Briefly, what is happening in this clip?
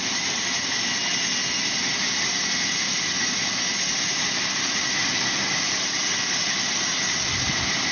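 Large vertical band saw running and ripping a log lengthwise: a steady high whine over a constant hiss.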